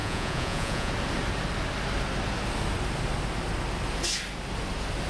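Tuk tuk's small engine running as it rides through city traffic, heard from the open passenger seat with steady road and traffic noise. A brief sharp hiss cuts through about four seconds in.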